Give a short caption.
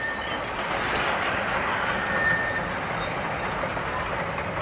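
Heljan Class 45 OO gauge model locomotive creeping slowly round a very tight curve, a steady running noise with intermittent thin high squeals: its wheel flanges grinding against the rails because the curve is too tight for its long wheelbase.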